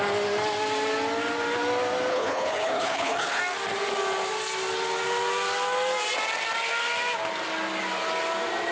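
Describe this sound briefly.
Several open-wheel single-seater race cars lapping at full race pace, their engines overlapping as they rise and fall in pitch through gear changes, braking and acceleration, with cars passing one after another.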